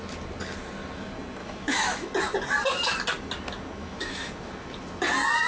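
People laughing in short bursts: a cluster of chuckles about two seconds in, and a louder laugh near the end.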